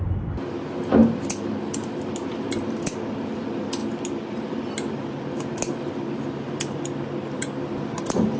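Clever cutter kitchen scissors snipping slices off a tomato: sharp, irregular clicks of the closing blades, about two a second.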